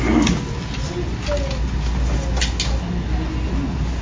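Shop-floor background: a steady low rumble, with a brief voice near the start and a few faint clicks.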